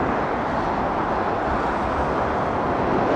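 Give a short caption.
Steady motorway traffic: the tyre roar and engines of cars, vans and heavy lorries passing in a continuous stream.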